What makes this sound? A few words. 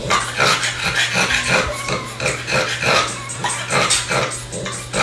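dog panting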